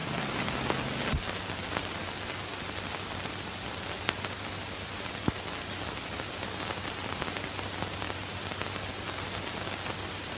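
Steady hiss and faint low hum of an old film soundtrack, with a few scattered clicks.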